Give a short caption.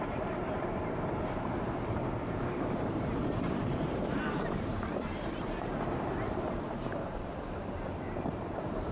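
Steady rushing noise of a snow tube being pulled up a tubing-hill tow rope: the tube sliding over groomed snow and wind on the microphone, with faint distant voices of people on the hill.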